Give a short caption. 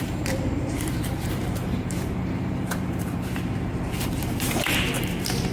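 Latex examination gloves being pulled on and adjusted.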